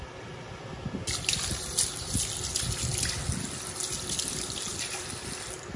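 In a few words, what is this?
running water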